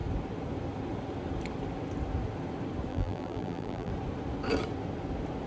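Steady mechanical hum with a low, uneven rumble. A few faint clicks come through, and a brief rustle about four and a half seconds in.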